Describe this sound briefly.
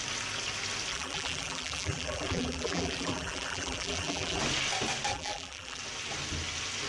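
Fish pieces coated in salt, turmeric and egg white sizzling as they deep-fry in a wok of hot oil, a steady hiss.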